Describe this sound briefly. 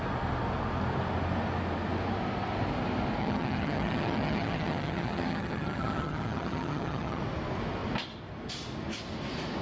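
Articulated city bus running as it approaches and pulls in to the curb, a steady engine drone with traffic noise.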